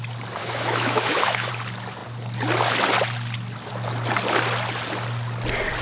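Small Baltic Sea waves lapping on sand and stones, washing in and out in soft swells every second or two. A low steady hum runs underneath.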